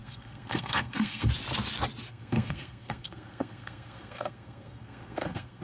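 Hardcover books being handled and set down on a laminate countertop: a few dull knocks and thumps, the loudest about one and a half seconds in, over a faint steady low hum.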